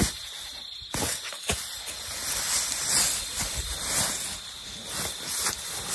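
African elephant calf trampling through dry grass as she chases a soccer ball: rustling and crunching stalks, with a few sharp knocks. A thin steady high whine runs underneath.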